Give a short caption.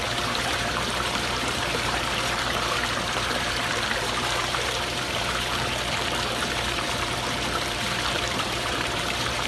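Steady running and trickling of swimming pool water as the newly refilled pool circulates.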